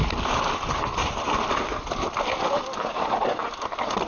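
Mountain bike rattling over a rough dirt trail on a descent: tyres on loose dirt with many quick knocks and clatters from the chain and frame, and a low buffet at the start.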